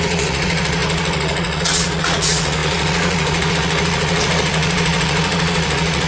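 Diesel engine of a MAN truck tractor running steadily at low revs during slow manoeuvring, with two short hisses about one and a half and two seconds in.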